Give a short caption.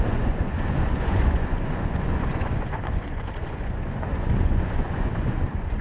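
Wind rushing over a helmet camera's microphone on a mountain bike descending a dirt singletrack, with tyre noise and frequent knocks and rattles from the bike over the bumps.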